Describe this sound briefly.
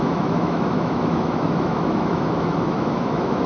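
Steady hum and rumble inside a Tobu 70090-series THライナー train car, at a station while the train corrects its stopping position.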